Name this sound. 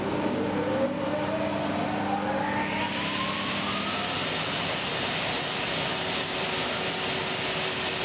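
woodworking machine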